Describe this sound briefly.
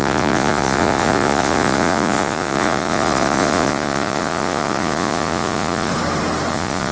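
Heavy diesel trucks passing close by on a road: a steady low engine drone with tyre and road noise.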